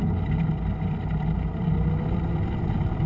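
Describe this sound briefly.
Single-engine Cessna's piston engine and propeller running at low power as the plane taxis, a steady drone.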